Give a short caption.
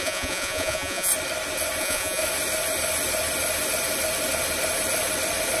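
Belt grinder running steadily with a 120-grit belt while a thin chef's knife blade is finish-ground on it freehand: a continuous grinding hiss over the machine's running noise.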